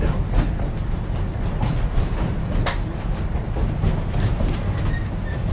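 Durango & Silverton narrow-gauge train running along the track, heard from inside a passenger coach: a steady rumble of wheels on rail with a couple of sharp clicks about one and a half and two and a half seconds in.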